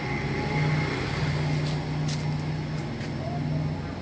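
A steady low engine hum that holds an even pitch.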